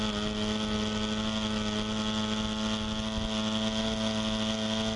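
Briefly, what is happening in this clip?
Radio-control model aircraft engine being run up on the ground over a steady rushing noise.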